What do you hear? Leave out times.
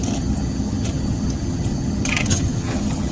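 Steady low hum of a refrigerator running.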